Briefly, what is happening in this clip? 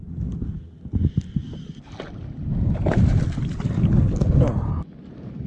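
Water sloshing and splashing beside a fishing kayak as a bass is reeled in and netted, with wind on the microphone and scattered knocks of the net and gear.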